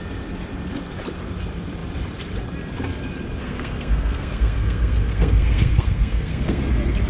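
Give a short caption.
Floodwater swirling and draining into a clogged street drain, with wind noise on the microphone.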